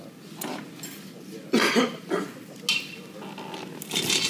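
Metal buckles and D-rings of a safety body harness clinking and rattling as it is handled and put on, with the sharpest clank about one and a half seconds in, another about a second later, and a short rattle near the end.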